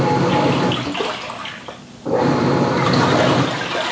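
Black+Decker portable washing machine agitating in its wash cycle: the tub turns one way and then the other, sloshing water and clothes with a motor hum. Each stroke lasts about a second and a half with a short pause between; one ends about a second in and the next starts a little after two seconds.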